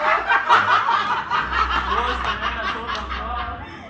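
A group of people laughing together, loud and continuous, with rapid bursts of laughter.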